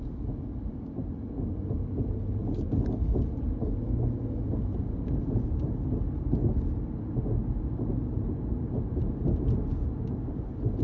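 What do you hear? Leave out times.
Infiniti Q50 driving, heard from inside the cabin.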